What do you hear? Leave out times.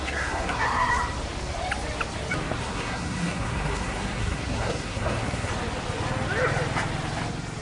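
Macaque calls.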